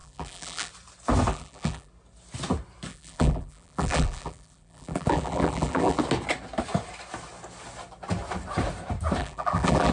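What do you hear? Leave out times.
Household items being handled and packed back into a cardboard box.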